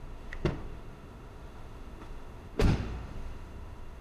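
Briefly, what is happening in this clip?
Car doors shutting in a concrete parking garage: a few light clicks.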